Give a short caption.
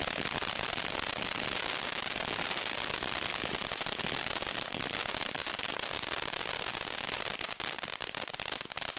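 Ground fountain firework spraying sparks with a steady, building hiss.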